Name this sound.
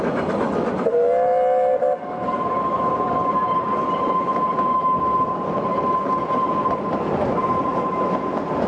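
steam train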